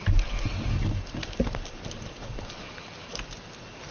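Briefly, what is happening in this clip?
Cat playing on a cardboard scratcher and foam floor mats: scattered clicks and scuffs of claws and paws.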